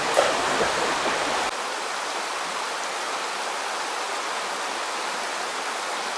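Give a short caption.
Shallow river running over stones: a steady, even rush of water.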